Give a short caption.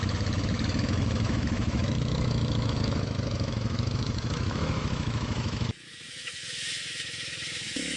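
Off-road motorcycle engines running under load as the bikes ride through muddy floodwater, with water splashing.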